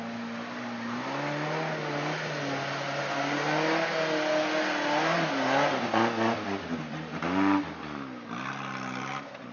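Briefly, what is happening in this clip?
Small off-road 4x4's engine revving under load as it crawls through mud, its pitch rising and falling with the throttle.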